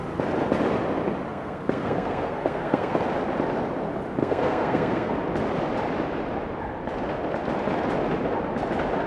Ln., Tonghua St., Da’an Dist. - The sound of firecrackers and fireworks
The sound of firecrackers and fireworks, There are nearby temple festivals
Sony Hi-MD MZ-RH1 + Sony ECM-MS907
Taipei City, Taiwan, 13 February 2012